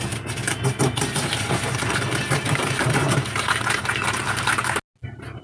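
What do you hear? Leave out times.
Rapid whisking of egg yolks and sugar with a white coil whisk, the loops scraping and clicking against the bowl.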